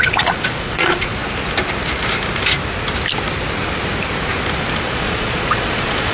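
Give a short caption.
Water dripping and trickling over a steady hiss of running water.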